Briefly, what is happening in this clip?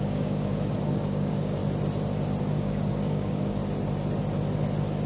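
Steady low hum with a faint hiss, unchanging throughout, with no distinct events.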